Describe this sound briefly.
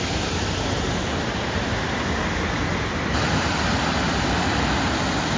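Steady rushing roar of a waterfall's falling water.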